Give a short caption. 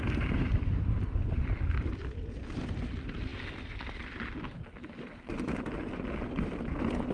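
Mountain bike descending a dirt singletrack: steady rumbling wind buffeting the camera microphone over tyre noise on the dirt, with frequent short knocks and rattles from the bike over bumps.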